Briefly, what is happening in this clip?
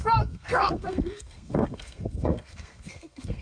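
Bumps and knocks of a handheld phone being jostled as its holder runs about on grass, with short bursts of kids' voices shouting now and then.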